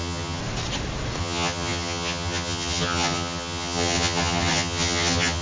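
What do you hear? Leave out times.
Scissors snipping slowly through a quilted nylon coat.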